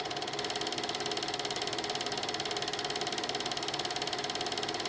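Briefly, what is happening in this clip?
Film projector rattling steadily as it runs the film.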